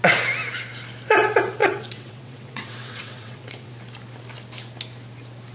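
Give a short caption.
A person biting into and chewing a danish pastry, soft mouth noises throughout.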